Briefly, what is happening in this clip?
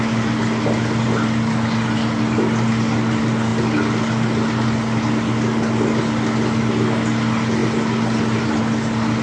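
Steady low hum of a reef aquarium's water pumps, with an even hiss of circulating water.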